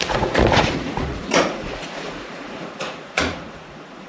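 Wall light switch clicked on and off several times, irregular sharp clicks in a small quiet room, with no light coming on: the fitting is not working.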